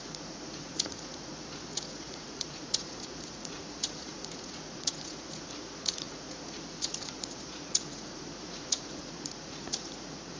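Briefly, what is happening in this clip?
Iguana chewing a mouthful of bean burrito.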